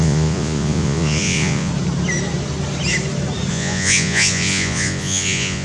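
Long-tailed macaques giving short, high squeals and shrieks during a chase, several in quick succession from about a second in, over a steady low hum.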